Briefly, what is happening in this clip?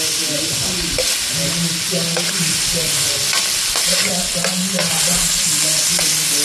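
Onion and spring onion sizzling in hot fat in a steel frying pan while a metal spoon stirs and scrapes them, with many sharp clicks of spoon on pan.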